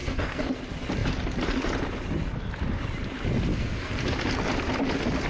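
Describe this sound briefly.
Mountain bike riding down a rough rocky trail: wind buffeting the microphone, tyres rolling over rock and dirt, and the bike clattering with frequent sharp knocks over bumps.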